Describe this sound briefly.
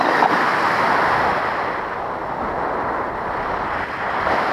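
Wind rushing over the microphone, swelling and easing in gusts.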